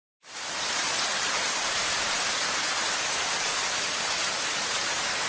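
Steady rain falling, fading in about half a second in.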